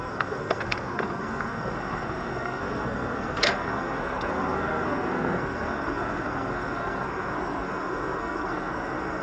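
Steady road and engine noise of a moving car heard from inside the cabin, with a few small clicks about half a second in and one sharp knock about three and a half seconds in.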